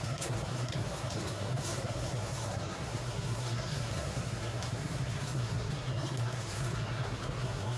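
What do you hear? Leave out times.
Steady low rumble and hum of a gas stovetop burner with kitchen fan noise as a whole fish grills on a wire rack, with a few faint scattered crackles.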